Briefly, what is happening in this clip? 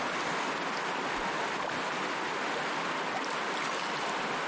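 Steady rush of a flowing trout stream, with a few faint splashes as a hooked brook trout thrashes at the surface.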